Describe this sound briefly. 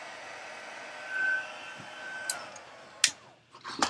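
Stampin' Up! heat tool blowing steadily with a faint constant whine, melting white embossing powder on a stamped cardstock strip.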